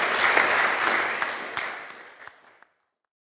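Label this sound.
applause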